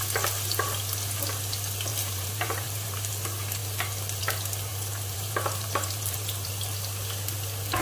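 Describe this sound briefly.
Chopped garlic and shallots sizzling steadily in hot oil in a nonstick frying pan, stirred with a wooden spatula, with scattered small clicks and a steady low hum underneath.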